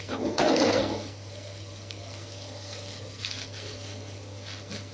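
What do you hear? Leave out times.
Vegetables sizzling in a hot wok as frozen green peas are scattered in.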